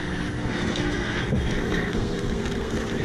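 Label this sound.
wind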